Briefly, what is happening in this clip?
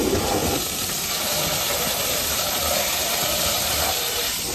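A garden hose sprays a jet of water onto a muddy car tyre and wheel arch with a steady hiss. Heavier splashing comes and goes.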